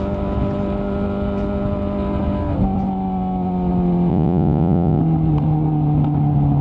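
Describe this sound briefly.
Yamaha motorcycle engine riding through its gears.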